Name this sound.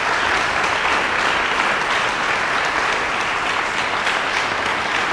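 applause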